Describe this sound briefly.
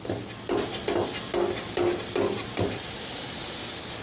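Ground chicken sizzling on a hot griddle top while metal spatulas clink and scrape on the plate as the meat is chopped up. There are a few single clinks.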